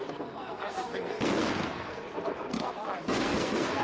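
Wolff Silver Salute firework shots going off: two sharp bangs about two seconds apart, each trailing off in about a second of crackle and echo.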